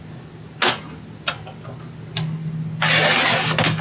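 A sharp click about a second in and a few faint taps as paper is handled on a paper trimmer. Near the end comes a hiss of about a second: the trimmer's sliding blade cutting through the printed paper in one stroke, followed by a couple of clicks.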